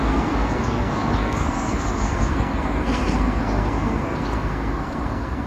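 Steady low rumble of outdoor background noise, with faint, scattered bird chirps.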